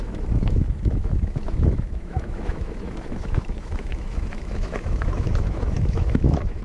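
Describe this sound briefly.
Wind buffeting the microphone in a loud, steady low rumble, with frequent short knocks and rattles from a mountain bike riding over rough trail.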